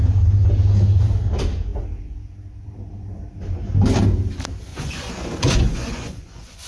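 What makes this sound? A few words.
elevator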